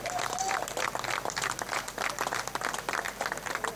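Light, scattered applause from a small crowd: sparse, irregular handclaps, faint.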